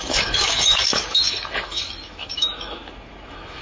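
Metal climbing gear racked on a harness, carabiners and cams, clinking and jangling as the climber moves, busiest in the first two seconds and then dying down to a few clinks.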